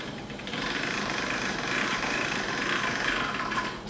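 A hand-cranked pasta machine's steel rollers and crank gearing turning, a faint steady whirring, as a sheet of egg pasta dough is fed through on thickness setting two. The sound stops just before the end as the sheet comes out.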